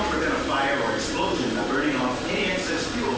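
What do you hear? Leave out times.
Speech over a low, steady hum.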